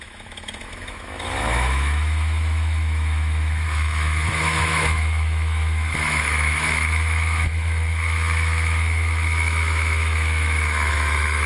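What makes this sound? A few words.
paramotor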